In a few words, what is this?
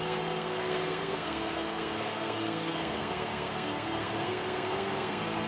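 hum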